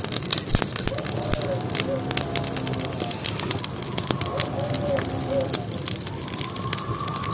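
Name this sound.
wood fire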